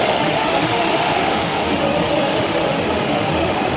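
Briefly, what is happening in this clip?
Handheld propane torch burning with a steady, loud hiss, heating the edge of a file-steel blade to hardening heat.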